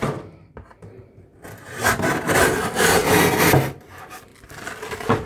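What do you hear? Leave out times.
Folding pocket knife blade slicing through corrugated cardboard: irregular rasping, sawing strokes, with the cardboard rustling and knocking on the bench between cuts.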